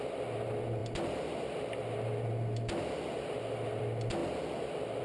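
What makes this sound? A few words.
pistol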